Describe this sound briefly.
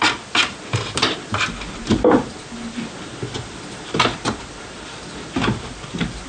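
Cats' paws and claws on wooden hexagon shelves as they climb through them: scattered light clicks, taps and scrapes at irregular intervals.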